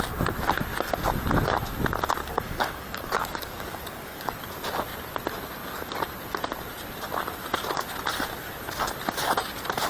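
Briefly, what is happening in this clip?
Footsteps crunching irregularly through thin snow over grass: a walker and a dog on a leash, the paws sometimes breaking through the snow.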